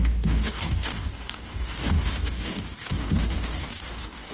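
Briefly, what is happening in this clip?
Puppies scrabbling on a crinkly absorbent pad, with irregular rustling, taps and soft thumps as they pull and gnaw at a whole day-old chick.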